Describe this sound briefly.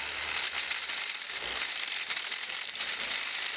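Working RC model wood chipper running steadily, a continuous mechanical whir with rattling as branches are chipped.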